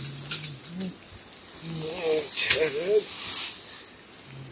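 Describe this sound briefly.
Leaves and stems rustling as someone pushes through dense undergrowth.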